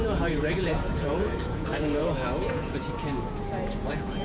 dkfrf @ mittenmang
30.05.2008: dkfrf / das kleine field recording festival @ mittenmang, corner friedel-/lenaustr. relaxed atmoshpere before the concert, funny sounds. performances by Alessandro Bosetti, Soichiro Mitsuya, Michael Northam, Ben Owen